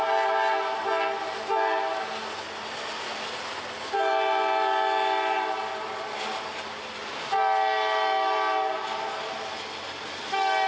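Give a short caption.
A CSX diesel freight locomotive approaches.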